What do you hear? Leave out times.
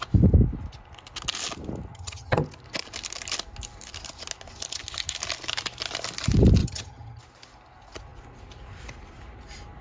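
Panini Mosaic trading-card pack wrapper crinkling and being torn open by hand, with two dull thumps.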